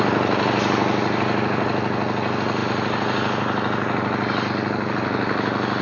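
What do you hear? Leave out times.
Scania V8 diesel engine from a Scania 143 truck, fitted in a Steiger Cougar tractor, running steadily under load while pulling a nine-furrow plough through the soil.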